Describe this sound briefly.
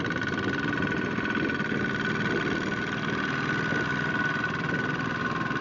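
Kubota ZT155 single-cylinder diesel engines of two-wheel tractors running under load as the tractors haul sacks of rice through deep mud.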